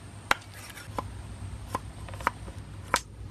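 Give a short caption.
Knife chopping on a cutting board.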